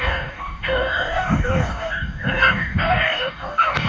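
A pack of beagles baying in repeated, overlapping howls while running a rabbit's trail. A single sharp crack cuts in near the end.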